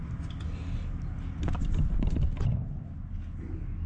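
A few short clicks and knocks from hand-working a rubber spark plug boot on its lead, bunched about two seconds in, over a steady low hum.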